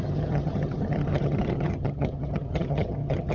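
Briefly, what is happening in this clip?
Wind buffeting the microphone of a camera riding on a moving bicycle, a steady low rumble that swells and dips.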